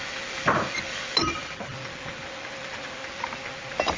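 Steel spindle-moulder cutter heads knocking and clinking against the spindle and machine table as a cutter is swapped on the spindle: four separate metallic knocks, the sharpest about a second in, another near the end.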